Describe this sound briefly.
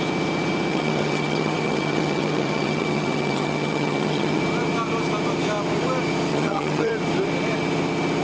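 Jet airliner engine noise: a steady low drone with a high steady whine.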